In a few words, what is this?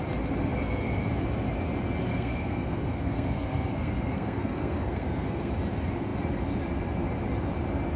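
helicopter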